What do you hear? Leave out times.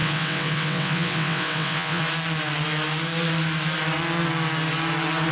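iDEAFLY IFLY-4S quadcopter's electric motors and propellers whining loudly and steadily in a hover, one low buzzing tone with overtones that wavers slightly as the motors hold position.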